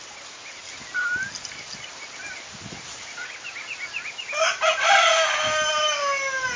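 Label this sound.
rooster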